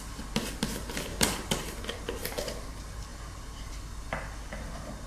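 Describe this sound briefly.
Plastic screw lids being twisted off plastic jars and the lids and jars set down on a wooden table.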